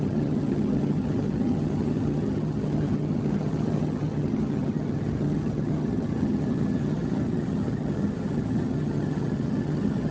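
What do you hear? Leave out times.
Seaplane's propeller engine running steadily in flight, heard from inside the cabin as a loud, even drone.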